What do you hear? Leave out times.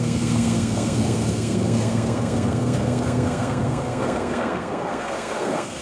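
Jet ski engine revving up and easing off several times as the craft carves tight turns nearby, with water spray hissing and wind buffeting the microphone.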